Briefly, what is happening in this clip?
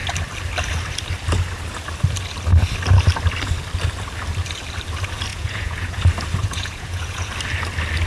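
Water splashing and lapping against a kayak's hull as it moves, with steady wind noise on the microphone and scattered sharp knocks against the hull.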